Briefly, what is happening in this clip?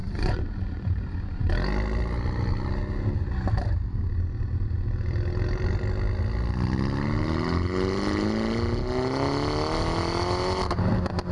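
Mini John Cooper Works F56 with a Pro Tuning aftermarket exhaust, its 2.0-litre turbocharged four-cylinder pulling hard on the road. The pitch climbs through each gear and drops back at the shifts. Sharp cracks and pops come from the tailpipes at several points. It is heard close to the twin centre tailpipes.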